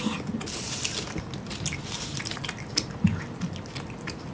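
Close-miked wet chewing, with many small smacking and clicking mouth sounds. There is a brief rustle near the start as plastic macaron trays are handled.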